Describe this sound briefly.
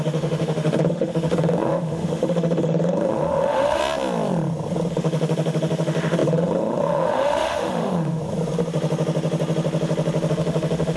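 Yamaha R3's parallel-twin engine idling steadily through an SC Project exhaust canister with a resonator.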